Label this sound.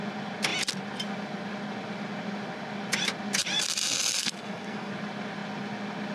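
MIG welder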